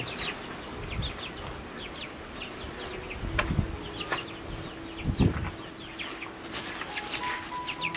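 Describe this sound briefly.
Chickens clucking, with many short high chirps scattered throughout and a few low thumps.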